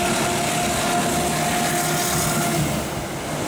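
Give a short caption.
Diesel locomotive running past with a steady engine hum, hauling a passenger train whose coaches roll along the rails.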